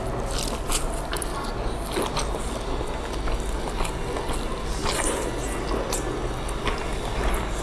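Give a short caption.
Close-up eating sounds: biting into and chewing a pan-fried dumpling, with scattered wet mouth clicks and smacks over a steady low hum.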